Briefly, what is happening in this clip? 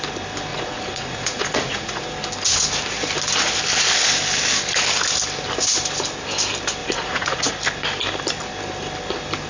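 A person chewing a mouthful of jollof rice and fried fish close to the microphone, with many short wet mouth clicks.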